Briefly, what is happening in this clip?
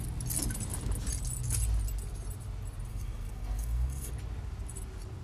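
Car running, heard from inside the cabin: a steady low rumble.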